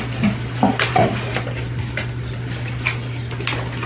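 Light clicks and taps from small objects being handled: several close together in the first second and a half, then a few spaced out. A steady low hum runs underneath.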